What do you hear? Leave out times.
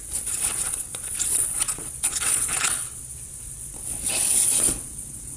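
Hands rummaging through a small plastic tray of loose aluminium LED backlight pieces, clinking and rattling them, with paper rustling among them.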